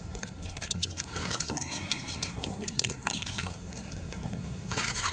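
Creek water sloshing and splashing lightly at the edge of the shallows as a hand lets a sunfish go, with scattered small clicks and crunches of gravel.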